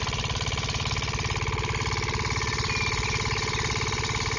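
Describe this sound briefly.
Small single-cylinder diesel engine starting.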